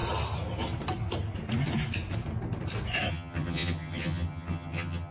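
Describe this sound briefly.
Table eating sounds.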